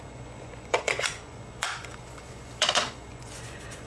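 Light taps and clicks of rubber stamping: an ink pad dabbed onto a stamp held in a plastic stamping tool, and the tool's lid pressed and lifted. There are three quick taps about a second in, one sharp click near two seconds, and another short cluster near three seconds.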